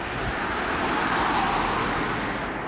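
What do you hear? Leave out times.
Street traffic noise.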